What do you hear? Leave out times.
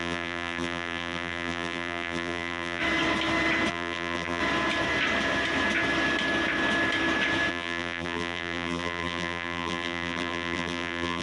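A 26 hp Hussain Company 'kala' stationary diesel engine running steadily, with a fast, even mechanical clatter over a constant hum.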